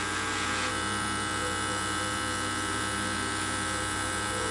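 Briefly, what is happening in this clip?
Small airbrush compressor running steadily.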